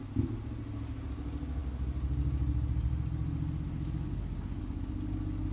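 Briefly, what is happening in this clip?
Steady rain falling on a roadside puddle and wet tarmac.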